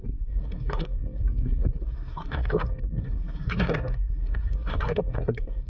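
Water splashing and washing against a windsurf board as it moves through the waves, in irregular surges over a steady low rumble.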